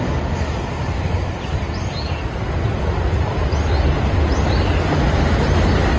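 Meitetsu electric trains running on an elevated track: a steady rumble that eases as one train moves away, then grows louder near the end as another train comes on.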